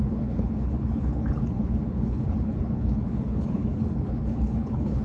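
Steady low hum with a few faint small clicks.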